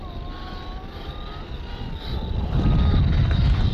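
Electric motor and gearbox of a 1/7-scale RC rock crawler whining, the pitch slowly rising and falling as the throttle varies. About three seconds in, a louder low rumble sets in.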